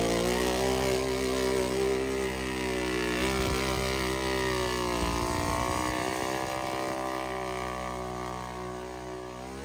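Mud truck engine revving hard through a mud pit, its pitch rising and falling several times and growing fainter over the last few seconds.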